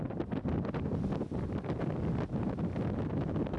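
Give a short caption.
Gale-force wind, Beaufort 8 at about 36–39 knots with stronger gusts, buffeting the microphone: a loud, uneven rush broken by frequent buffeting thumps.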